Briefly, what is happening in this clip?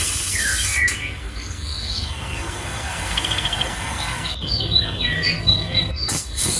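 Small birds chirping and calling repeatedly in the background, short rising and falling notes.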